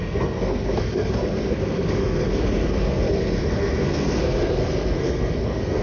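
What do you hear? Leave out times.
Freight cars of a long train rolling past close by: a steady, loud rumble of steel wheels running on the rails.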